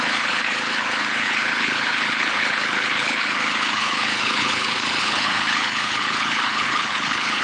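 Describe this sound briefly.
John Deere walk-behind snowblower's small gasoline engine running steadily under load, with the auger and impeller churning and throwing heavy wet snow.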